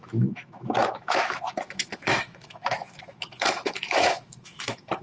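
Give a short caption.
A sealed hockey card box being opened by hand: irregular crinkling, crackling and tearing of its plastic wrap and packaging, with small handling knocks.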